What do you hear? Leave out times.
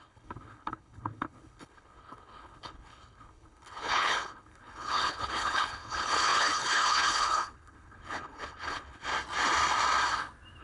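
Snowboard edge scraping and hissing across hard-packed snow in several long carving runs.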